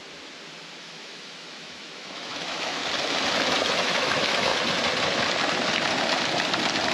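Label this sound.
waterfall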